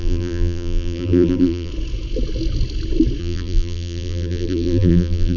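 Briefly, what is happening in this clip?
Muffled water sound picked up by a camera held underwater.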